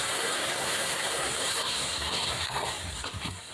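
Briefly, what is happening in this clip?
Pork pieces sizzling in a large metal pan as chilli powder is added.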